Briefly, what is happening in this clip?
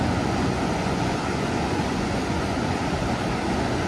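Ocean surf breaking on a sandy beach: a steady, low rush of waves with no distinct breaks or calls standing out.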